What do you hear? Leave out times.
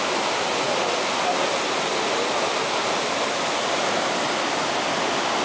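Waterfall in high flow pouring heavily into its plunge pool: a steady rush of water.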